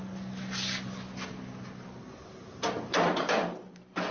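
Thin sheet-metal outer cover of a microwave oven being slid back and lifted off the chassis: scraping near the start, then loud rattling and clattering of the metal panel about three seconds in, with a steady low hum underneath.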